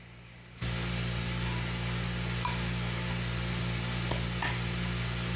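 Steady background noise with a low hum that cuts in abruptly about half a second in, after near silence, with a few faint light clicks.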